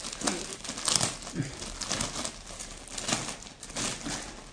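Clear plastic poly bag crinkling and rustling in short, irregular crackles as fingers pick at its sealed end and handle the package.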